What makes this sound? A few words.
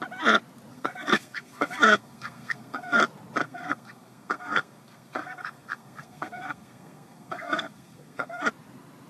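duck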